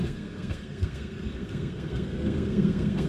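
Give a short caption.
Tram running on rails.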